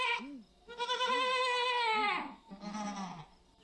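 A goat screaming: a run of loud bleating cries, the longest in the middle with its pitch dropping as it ends, then a shorter, fainter cry.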